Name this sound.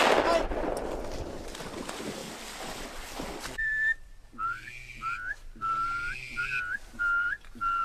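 shotgun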